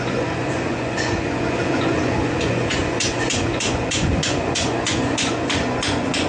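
Hammer striking a steel hydraulic cylinder held in a vise. Two single blows at the start, then from about halfway through a quick, even run of about a dozen blows, three or four a second. Under it runs a steady low workshop hum.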